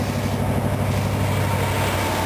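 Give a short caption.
CrossCountry InterCity 125 (HST) diesel train approaching and passing close at speed: a growing low engine drone with a high whine that sinks slightly in pitch as it goes by, and rolling wheel and rail noise from the coaches.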